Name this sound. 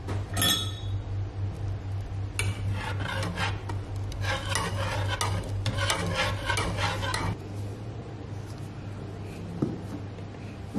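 whisk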